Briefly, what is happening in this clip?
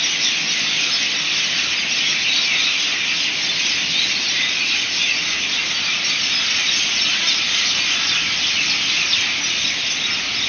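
Dense, steady, high-pitched insect chorus, an unbroken buzzing hiss.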